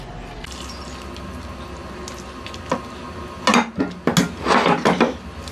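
Metal tongs clinking and clattering against a metal baking tin and pot while a hot shredded chicken-and-potato mixture is lifted in: one clink about three seconds in, then a quick run of clanks and scrapes lasting about a second and a half.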